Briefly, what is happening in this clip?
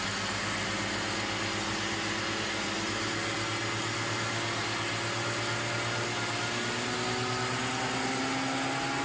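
BMW E46 323i's 2.5-litre straight-six engine running while being revved.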